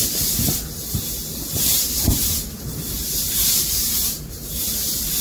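Hula hoop swishing as it circles the body, a hissing swoosh about once a second, with one short knock a little over two seconds in.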